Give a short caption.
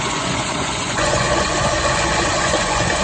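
Water gushing steadily out of a concrete culvert opening and splashing into a concrete irrigation ditch, running freely now that the clogged intake has been cleared.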